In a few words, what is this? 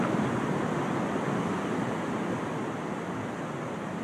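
ocean surf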